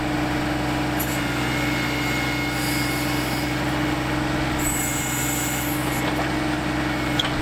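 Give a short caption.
John Deere 2025R compact tractor's three-cylinder diesel engine running steadily while its 270A backhoe digs, with a thin whine coming and going and brief hissy scrapes now and then as the bucket works the soil.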